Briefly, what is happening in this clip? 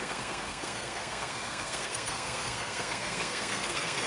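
Vintage tinplate electric model trains running on their track.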